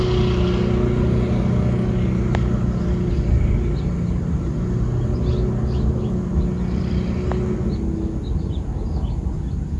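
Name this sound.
motor hum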